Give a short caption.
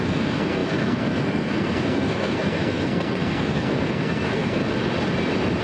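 Freight train of covered hopper cars rolling past close by: a steady rumble and clatter of steel wheels on the rails.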